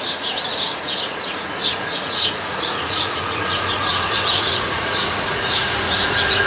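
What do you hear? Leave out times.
Double-stack container freight train rolling past at close range, its steel wheels clattering on the rail joints.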